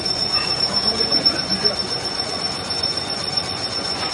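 Metal lathe turning a cast iron piston, the cutting tool taking a cut off the spinning piston: steady machining noise with a high, steady whine.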